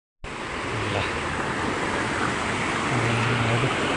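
Mountain stream rushing and splashing over rocks, a steady noise of running water that cuts in about half a second in.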